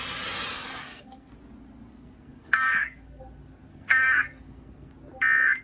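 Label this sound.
EAS tones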